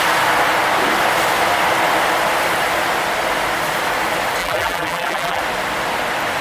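Chopped green herbs frying in hot oil in a large aluminium biryani pot, giving a loud, steady sizzle that eases slowly.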